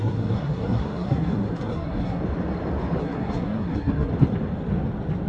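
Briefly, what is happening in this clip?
A train of 2 ft narrow-gauge passenger carriages rolling steadily past.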